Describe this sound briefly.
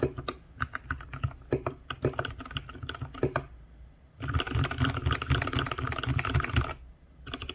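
Typing on an Anne Pro 2 60% mechanical keyboard with Durock T1 tactile switches, lubed with Krytox 205g0 and filmed, under SA-profile keycaps: a steady stream of keystrokes.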